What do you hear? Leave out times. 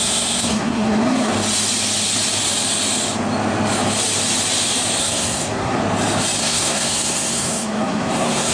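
Steam locomotive X-37398 of the Nilgiri rack railway hissing steam as it moves slowly.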